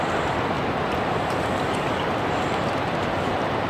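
Steady rush of flowing river water.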